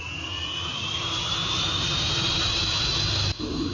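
Wind rushing over a paraglider's action-camera microphone, growing steadily louder as the paraglider tumbles out of control. Over it a thin whistle climbs steadily in pitch. The sound cuts out briefly near the end.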